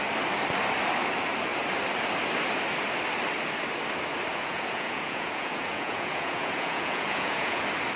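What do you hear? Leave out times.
Heavy storm rain falling hard in strong wind.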